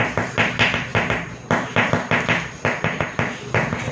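Oil pastel stick tapped in quick dabs against paper on a tabletop, about four or five sharp taps a second, dotting on yellow flowers. The tapping pauses briefly about one and a half seconds in and grows sparser and fainter near the end.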